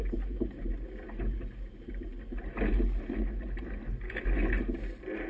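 Wind buffeting the microphone on a boat in choppy water, with water rushing and splashing against the hull in uneven surges, loudest about three and four and a half seconds in.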